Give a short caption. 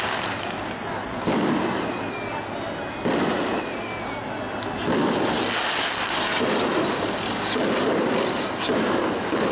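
Fireworks display.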